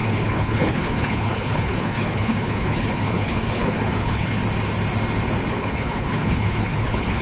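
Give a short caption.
Machinery of a sand barge running during unloading: a steady mechanical drone and rumble with a constant low hum, unchanging throughout, with a faint knock or two.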